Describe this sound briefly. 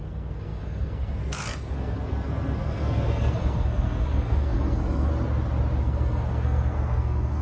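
Highway traffic beside the road.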